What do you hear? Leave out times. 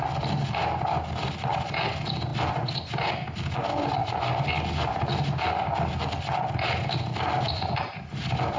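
A live experimental sound performance: a dense, continuous scraping and rasping texture over a steady hum, with no clear beat.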